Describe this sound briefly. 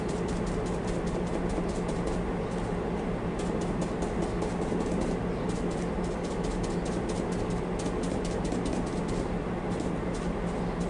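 Foam pouncer dabbing chalk paint onto a stone-covered MDF plaque: rapid, irregular runs of soft taps with brief pauses, over a faint steady hum.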